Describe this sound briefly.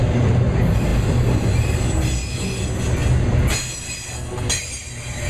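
Trailer-on-flatcar cars of a long intermodal freight train rolling past: a steady low rumble of wheels on rail.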